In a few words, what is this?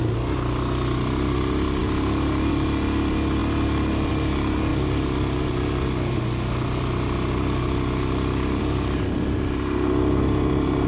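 dirt bike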